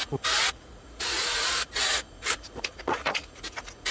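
Cordless drill-driver running in several short bursts, driving screws into a plastic block, then a run of clicks and knocks as the parts are handled.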